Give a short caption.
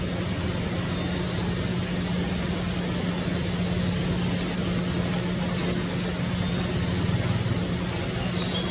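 Steady low motor hum over an even haze of outdoor background noise.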